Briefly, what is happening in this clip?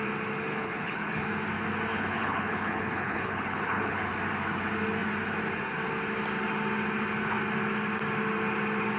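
Hitachi Zaxis 200 hydraulic excavator's diesel engine running steadily as the machine digs, its note shifting a little as the load changes.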